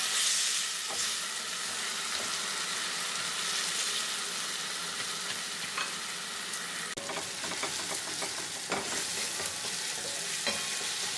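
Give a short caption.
Chopped onion and tomato frying in oil in a stainless steel pan, with a spatula clicking and scraping against the pan as it is stirred.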